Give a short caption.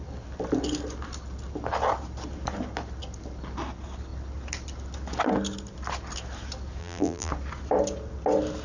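Stacked glass and metal bangles clinking on the wrists as the hands work fabric and handle a pair of scissors: scattered light clicks and jingles.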